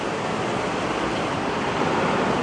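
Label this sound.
car horn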